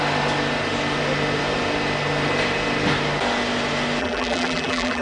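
Steady background hum and hiss with a few level tones running through it, and no distinct event.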